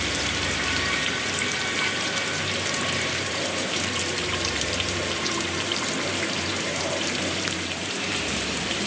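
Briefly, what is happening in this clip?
Steady rain falling, a continuous hiss with many sharp ticks of individual drops scattered throughout.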